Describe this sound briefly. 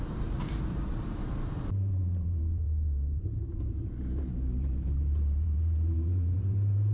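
Volkswagen Mk3 GTI's VR6 engine on the road, its pitch rising and falling with engine speed through the gears.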